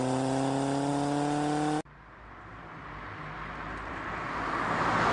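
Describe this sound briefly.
Trabant's two-stroke engine pulling in gear.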